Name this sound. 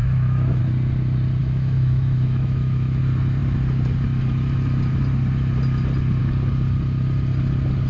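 utility vehicle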